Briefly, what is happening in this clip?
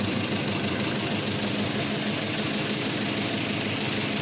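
Repaired in-line fuel injection pump of an MTZ-80 tractor's D-240 diesel, driven by a test-bench motor and pumping fuel through the injectors at an idle setting: steady mechanical running.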